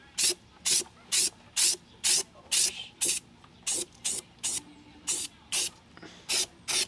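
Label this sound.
aerosol spray can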